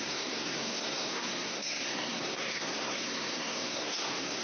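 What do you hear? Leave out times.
Oil sizzling steadily in a metal kadhai as green chillies and spices fry, with a few clinks and scrapes of a perforated metal slotted spoon stirring against the pan.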